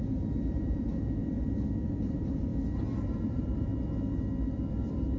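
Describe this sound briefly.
Steady cabin roar of an Airbus A320neo jet airliner climbing after takeoff, heard from a window seat beside the engine, with faint steady high whining tones over the deep noise.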